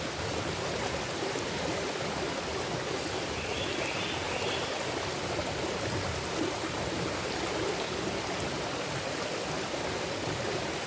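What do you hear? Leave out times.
Small shallow creek running over rocks: a steady, even trickle and babble of water.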